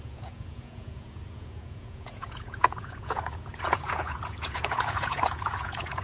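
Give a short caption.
Water splashing and sloshing in a plastic basin as a hand scrubs a small plastic toy car under the surface.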